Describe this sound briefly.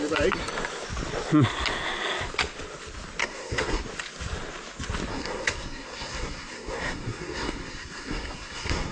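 Footsteps and trekking-pole tips striking a rocky dirt trail make a steady run of light clicks and crunches.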